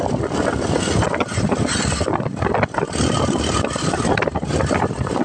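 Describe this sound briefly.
Motorcycle tricycle (motorcycle with sidecar) engine running steadily while riding along a street, heard from the sidecar, mixed with a continuous rush of wind and road noise.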